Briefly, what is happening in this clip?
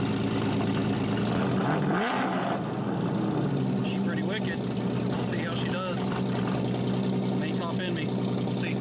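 Twin-turbo Coyote 5.0 V8 of a 2014 Mustang idling steadily.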